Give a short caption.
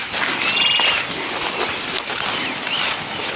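Wild birds chirping in the bush, short downward-sliding notes in groups of two or three, with one arched whistle, over footsteps and brush rustling.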